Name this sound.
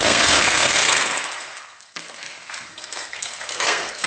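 rotary hammer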